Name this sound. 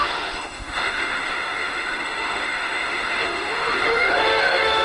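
car engine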